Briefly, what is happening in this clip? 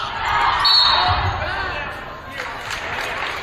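A basketball being dribbled on a hardwood gym floor, with echoing voices of players, coaches and spectators.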